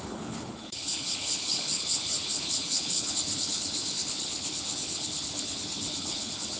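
Insects chirring in a high, rapidly pulsing trill of about five pulses a second, starting suddenly about half a second in and then running on steadily.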